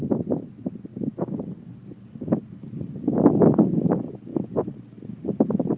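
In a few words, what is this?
wind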